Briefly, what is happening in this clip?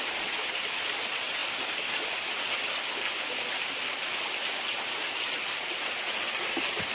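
Stream water running steadily, an even rushing that does not let up.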